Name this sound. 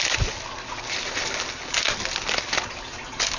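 bubble wrap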